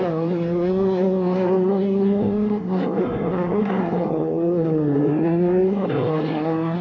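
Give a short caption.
Rally car engine at full throttle on a special stage, its pitch climbing and dropping again and again with gear changes and lifts.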